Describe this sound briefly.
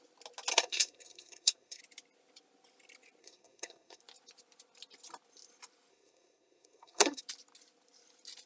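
Tools and workshop items being handled: scattered clicks, knocks and rattles as cordless drills are picked up and set down on a wooden workbench.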